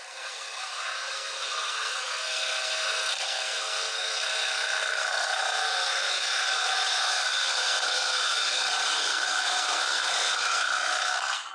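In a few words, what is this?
wood lathe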